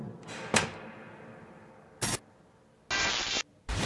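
Edited-in time-travel effect sounds: a sharp click, then short bursts of harsh, static-like noise that switch on and off abruptly, the longest lasting about half a second near the end.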